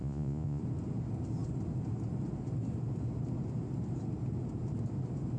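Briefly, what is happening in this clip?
Airbus A340-300 cabin noise heard from a window seat over the wing: a steady low rumble of the four CFM56 engines and the airflow while the airliner descends low on approach.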